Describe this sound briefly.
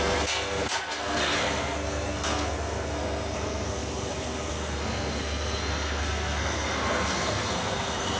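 Steady steel rolling mill machinery noise with a low hum, broken by a few sharp metallic clanks of steel rebar being handled.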